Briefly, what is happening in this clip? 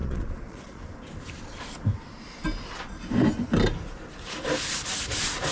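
Paper towel rubbing oil into a wooden axe handle, a steady scrubbing for most of the time.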